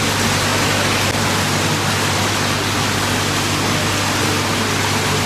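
Steady rushing noise with a low hum underneath: the constant ambience of an indoor swimming pool.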